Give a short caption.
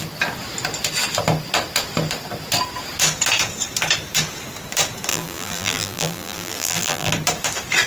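Thin dry wooden kindling sticks clicking and clattering as they are laid one by one onto a small fire in a brick forge hearth, with the burning wood crackling. Irregular light clicks throughout.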